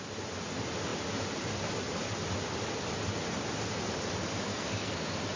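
Small forest waterfall pouring into a rocky pool, a steady rush of water that grows a little louder about half a second in.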